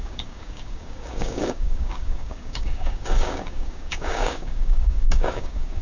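A person slurping mul-naengmyeon, cold buckwheat noodles in broth, straight from the bowl in several short slurps, with chewing and small clicks between them.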